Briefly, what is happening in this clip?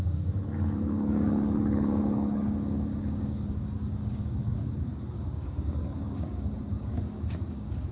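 Insects buzzing steadily in summer woodland, over a low steady rumble.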